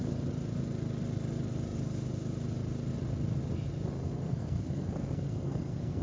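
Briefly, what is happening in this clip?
Motorcycle engine running steadily while riding along at cruising speed, heard from the rider's own bike, with wind rushing over the microphone.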